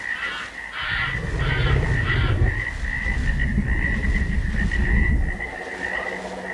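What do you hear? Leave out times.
A steady high chirring chorus runs throughout, with deep rumbling swells that rise and fade several times.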